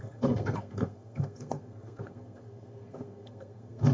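Computer keyboard typing, faint, in short runs of keystrokes, with a louder run near the end.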